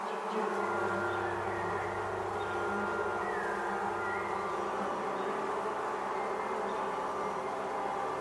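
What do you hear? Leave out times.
Honeybee swarm buzzing.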